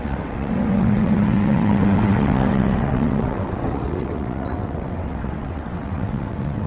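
Street traffic: a motor vehicle's low engine hum swells about half a second in and fades a few seconds later, over a steady bed of traffic noise.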